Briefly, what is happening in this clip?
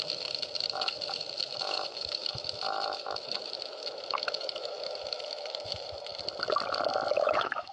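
Underwater ambience picked up by a camera in its housing: a steady high whine and hiss with fine crackling clicks throughout.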